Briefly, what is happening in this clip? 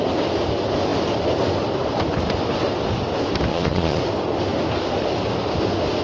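Passenger train running over a steel truss railway bridge: a steady, heavy rumble and clatter of wheels on the bridge, heard from an open coach door.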